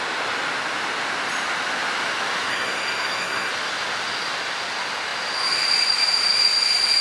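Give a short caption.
Passenger train coaches rolling along the platform, steel wheels squealing on the rails with steady high-pitched squeals.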